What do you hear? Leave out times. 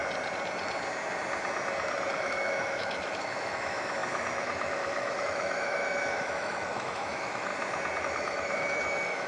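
Electric mixer running steadily with spiral dough hooks turning through a thick dough: a continuous motor whine with a few held tones, broken by a couple of brief clicks.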